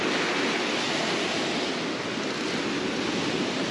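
Gulf surf breaking and washing up onto a sandy beach, a steady rushing noise.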